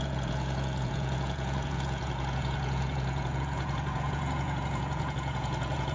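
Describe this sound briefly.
New Holland 1545 combine harvester's diesel engine running steadily as the tracked machine drives.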